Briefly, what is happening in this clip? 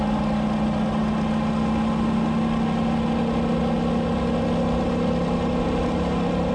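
Motorcycle engine running steadily at highway cruising speed, under a constant rush of wind and road noise.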